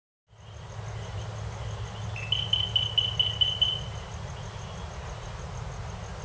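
Night insects and frogs calling over a low steady hum: a faint high chirp repeating evenly, and a run of about seven quick high notes one and a half to three and a half seconds in. The sound fades in just under half a second in.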